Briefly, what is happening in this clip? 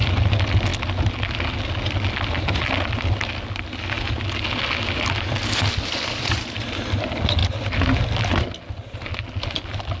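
Mountain bike descending a rough dirt singletrail, heard through a compact camera clamped to the handlebar: continuous rattling and clatter of the bike and camera mount over the trail surface, with tyre noise and a low rumble of vibration and wind. It eases briefly late on.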